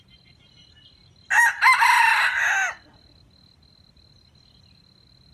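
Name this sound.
rooster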